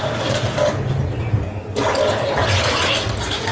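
Water poured from a glass jug into a large pot of chicken pieces, splashing steadily, with a brief break about one and a half seconds in.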